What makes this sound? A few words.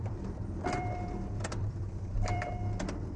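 car engine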